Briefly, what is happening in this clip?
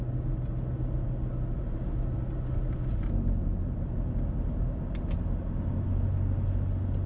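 Toyota Tacoma driving on the road: a steady engine hum and road rumble, the engine note shifting a few times as the speed changes.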